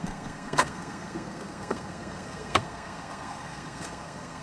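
Three short, sharp knocks about a second apart over a low, steady background noise, as gear is handled on a boat deck.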